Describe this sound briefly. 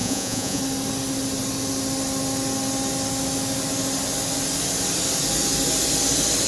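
Steady running hum of a Fanuc Robodrill CNC drill-and-tap center.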